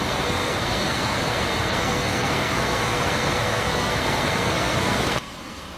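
Steady indoor ambience of a shopping-mall corridor: a constant rumble and hiss with a few faint steady tones. About five seconds in it cuts off abruptly to a much quieter outdoor background.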